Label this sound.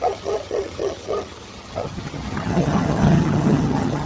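thunderstorm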